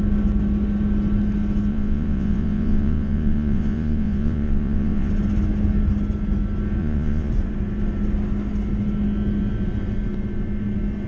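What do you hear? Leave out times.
Airbus A330-200 heard from inside the cabin while taxiing: the jet engines run at a low, even setting as a steady hum, over a rough low rumble.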